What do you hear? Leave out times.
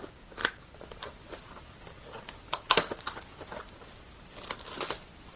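Plastic shrink-wrap being torn and pulled off a sealed trading-card box.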